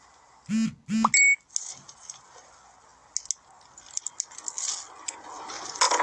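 Two short, loud sounds about half a second in, then a brief high beep, followed by faint clicks as a hand-held lighter is struck and a paper talisman catches fire.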